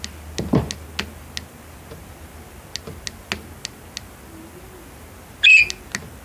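Budgerigar striking its beak against a cage mirror: two runs of light, sharp clicks about three a second, the first with one duller knock among them. One short, louder high-pitched sound comes near the end.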